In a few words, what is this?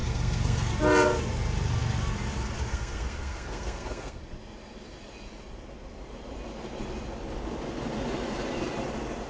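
train horn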